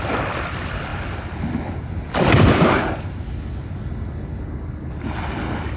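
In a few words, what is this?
waves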